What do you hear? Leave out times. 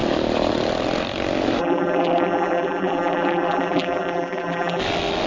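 Motorcycle engines racing on a dirt track, several bikes at once, their revs rising and falling as they power through the turns.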